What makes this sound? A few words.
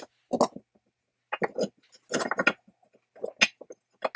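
ratchet wrench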